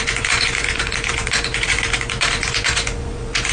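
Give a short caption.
Typing on a GamaKay K61 Pro gasket-mount 60% mechanical keyboard with Gateron Yellow linear switches: a fast, continuous run of key clacks.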